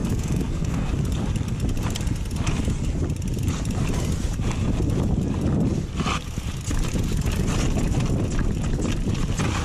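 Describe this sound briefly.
Mountain bike clattering over a rough, rocky trail: a continuous run of irregular knocks and rattles from the tyres, frame and chain over a steady low rumble.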